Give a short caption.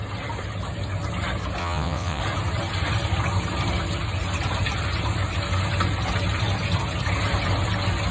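Water from a handheld shower sprayer running steadily onto a wet cat's coat, a continuous rush of water over a steady low hum.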